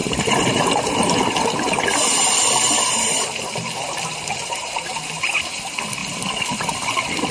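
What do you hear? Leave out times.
Scuba breathing underwater through a regulator.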